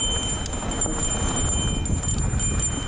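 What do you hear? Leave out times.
Mountain bike riding fast over dirt singletrack: wind rumbling on the camera's microphone, with tyre noise and the bike's parts clattering and rattling over bumps.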